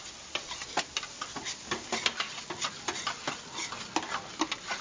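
Egg fried rice sizzling on a flat iron griddle, with quick, irregular clacks and scrapes as two metal spatulas chop and turn it against the hot plate, several strokes a second.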